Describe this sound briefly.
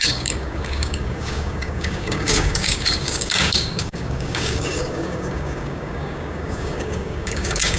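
Metal latch and lock on a wooden door rattling and clicking as a hand works it. Scattered single clicks.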